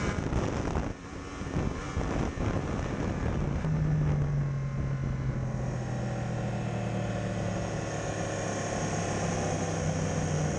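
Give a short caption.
Racing motorcycle engine heard from onboard at full race pace, its pitch climbing in repeated steps as it accelerates up through the gears.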